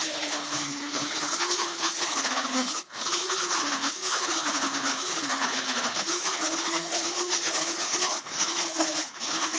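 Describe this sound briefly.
Electric chainsaw running and cutting into the wood of a fig trunk, its pitch wavering and dipping as the chain bites. It stops dead and starts again several times as the trigger is let go and pulled.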